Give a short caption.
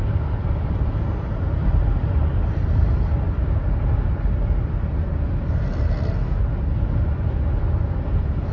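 Steady low rumble of a moving vehicle, road and engine noise.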